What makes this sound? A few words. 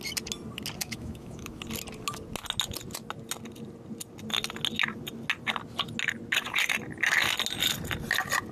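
power drill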